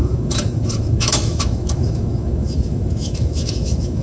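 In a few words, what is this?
wooden spoon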